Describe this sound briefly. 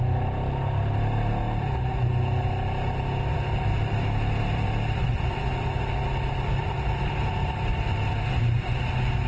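2013 Honda CBR500R's parallel-twin engine through a Two Brothers aftermarket exhaust.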